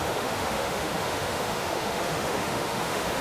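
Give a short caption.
Muddy flash-flood water rushing and churning over the ground in a steady, dense rush of noise.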